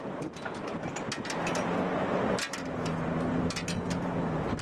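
Loud vehicle noise: a steady rumbling hiss that swells in the middle, with a low engine hum for about three seconds and many sharp clicks or knocks throughout.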